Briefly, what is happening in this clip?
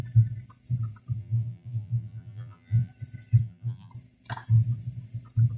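Computer mouse clicks, about a dozen, scattered and irregular, over a continuous low hum.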